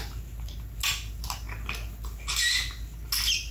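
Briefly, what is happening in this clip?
Eating snow crab up close: irregular wet lip smacks, mouth clicks and chewing as crab meat is sucked and bitten from the shell, with quiet gaps between.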